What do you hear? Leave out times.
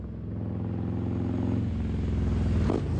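Harley-Davidson Heritage Classic's Milwaukee-Eight V-twin running through a Rinehart exhaust, in a series of edited clips. It starts faint and builds, with two loud bursts of revving that start and stop abruptly.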